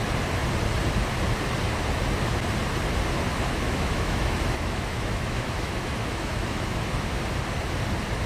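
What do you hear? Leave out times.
Waterfall rushing.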